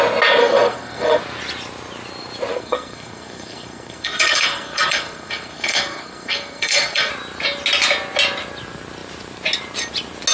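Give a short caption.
Steel wrenches clinking and scraping on nuts, bolts and the steel frame of a hydraulic shop press as the nuts are tightened by hand. The short metal clinks come at irregular intervals, sometimes several in quick succession.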